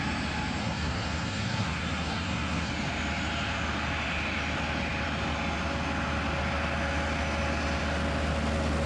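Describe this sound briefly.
Jet engines of a Boeing 737-800 freighter running steadily at taxi power as the aircraft taxis close by. The sound is a continuous loud rumble and hiss with a few held tones.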